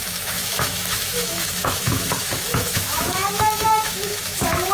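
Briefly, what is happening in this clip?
A wooden spatula stirs and chops an egg into onion-tomato masala, scraping and knocking against a nonstick frying pan. The food sizzles in the pan.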